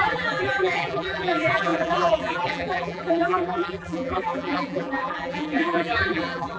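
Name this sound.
crowd chatter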